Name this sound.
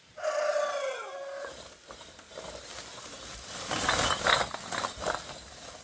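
rooster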